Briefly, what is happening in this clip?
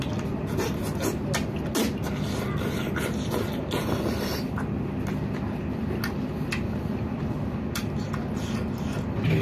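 A person eating by hand, chewing with the mouth open, with wet lip smacks and sharp mouth clicks coming irregularly throughout.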